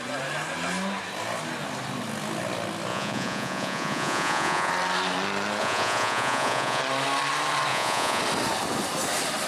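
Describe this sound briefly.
Several autocross race cars running hard round the circuit, engines revving up and falling away again and again as they change gear and brake for corners, often more than one engine at a time.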